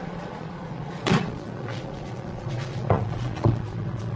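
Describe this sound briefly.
Microwave oven running with a steady hum, with a few clicks and knocks from handling the door.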